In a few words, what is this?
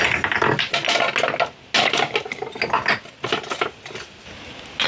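bamboo and stones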